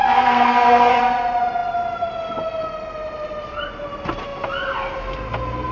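Emergency-vehicle siren wailing: it winds up, a loud horn blast sounds about half a second in, then the wail falls slowly, with a few short chirps near the end.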